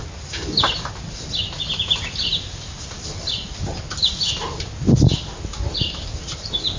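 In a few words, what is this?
bird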